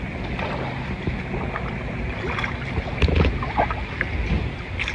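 Plastic paddle dipping and splashing in shallow lake water beside a small inflatable dinghy: light, irregular strokes, with a louder cluster of splashes a little past halfway.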